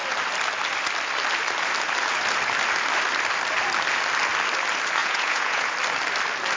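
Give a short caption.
Large audience applauding, a dense, steady patter of many hands clapping.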